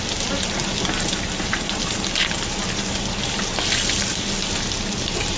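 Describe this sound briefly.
Steelhead fillet with a crumb coating frying in butter in a nonstick pan: a steady sizzle with scattered small pops and crackles.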